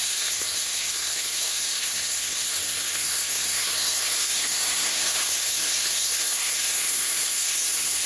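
Beef tenderloin steaks sizzling in hot oil in a cast-iron skillet as they sear: a steady high hiss that grows a little louder in the middle.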